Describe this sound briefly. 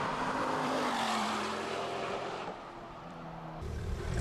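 C8 Corvette convertible's V8 engine in a series of hard runs: loud passes and launches with the engine pitch climbing as it accelerates, separated by quieter stretches of steady engine sound.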